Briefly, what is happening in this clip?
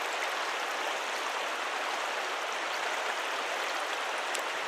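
Steady rush of a creek's current running over a riffle.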